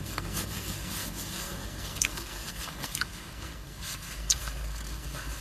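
Paper napkin crinkling and rustling as hands are wiped, with a few sharp crackles about two and a half, three and a half and near four and a half seconds in, over a low steady hum.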